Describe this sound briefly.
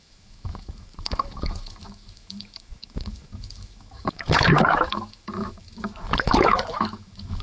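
Muffled underwater sound heard through a camera housing: water moving and bubbles.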